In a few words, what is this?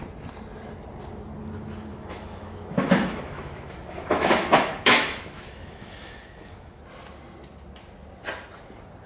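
hand tools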